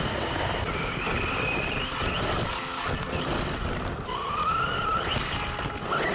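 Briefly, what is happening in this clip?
Electric RC monster truck driving hard: a motor and gear whine that rises and falls in pitch again and again with the throttle, over the noise of its tyres on dirt and gravel.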